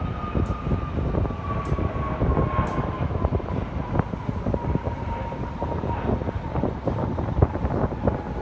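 Large jet aircraft passing, its engine whine falling slowly and steadily in pitch as it goes by, under heavy wind buffeting on the microphone.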